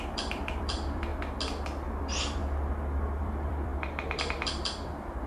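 Light clicks of a TV-box remote control's buttons being pressed as the menus are stepped through: a few single clicks, then a quick run of them about three and a half seconds in, over a steady low hum.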